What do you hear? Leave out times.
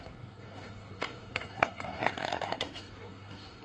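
Hands handling a clear plastic food container and a ceramic plate: scattered clicks, crinkles and light taps.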